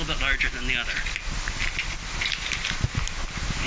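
A man talking over a steady low rumble.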